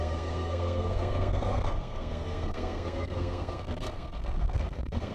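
Motorcycle engine running at steady road speed, heard from a helmet-mounted microphone, with a low wind rumble on the mic.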